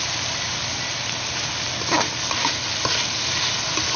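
Beef tips and sliced onions sizzling as they fry in oil in a metal pot. A spoon scrapes and taps against the pot as they are stirred, most strongly about one and a half seconds in and again near the end.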